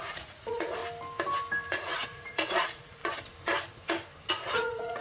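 Sliced red onions sizzling as they go into hot oil in a wok, stirred with a wooden spatula in a series of sharp strokes against the pan.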